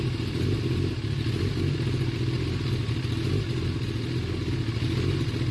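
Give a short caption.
Kawasaki ZX-10R's inline-four engine idling steadily through an Akrapovic titanium slip-on silencer, an even exhaust note with no revving.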